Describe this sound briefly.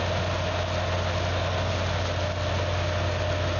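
Case tractor diesel engines and a Grimme potato harvester running steadily while lifting potatoes.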